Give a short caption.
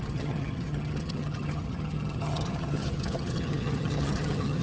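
Bicycle trailer rolling along, a steady rumble with knocks and rattles that grows louder.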